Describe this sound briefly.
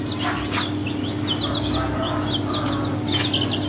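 Young green junglefowl peeping.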